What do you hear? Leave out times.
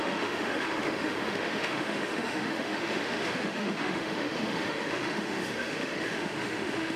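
Freight cars of a long mixed freight train rolling steadily past, their steel wheels rumbling and clattering over the rails.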